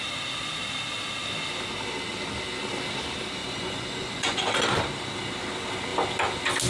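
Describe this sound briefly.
Spicy beef soup (yukgaejang) boiling in a Staub cast-iron pot on a gas burner.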